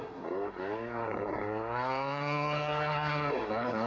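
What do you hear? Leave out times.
Extreme Flight 85-inch Extra 300 EXP radio-controlled aerobatic plane's engine and propeller running in flight. The note holds steady for long stretches and dips and climbs in pitch several times through the manoeuvres.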